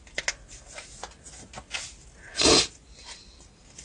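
A pause in a woman's talk: a few faint clicks, then one short, sharp intake of breath about two and a half seconds in.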